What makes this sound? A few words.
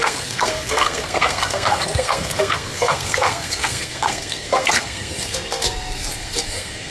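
farm animal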